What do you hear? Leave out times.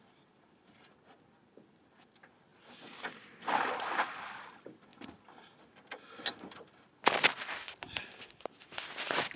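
A nylon cast net being handled and gathered into the hands, its lead sinkers clinking together like jangling keys and its mesh rustling in scattered small clicks.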